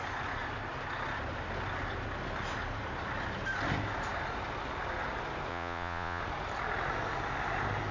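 Diesel engine of a truck tractor unit running as the truck rolls slowly past, with a short sharp sound about three and a half seconds in.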